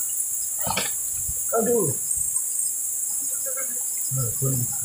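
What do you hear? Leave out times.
Steady high-pitched insect chorus, with a few faint, brief sounds underneath.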